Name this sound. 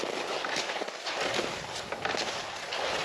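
footsteps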